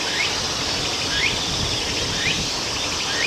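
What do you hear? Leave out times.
Steady high hiss of a late-summer insect chorus.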